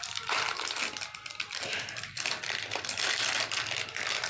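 A crinkly plastic wrapper being crumpled and pulled open by hand: dense, irregular crackling, with one sharp click about half a second in.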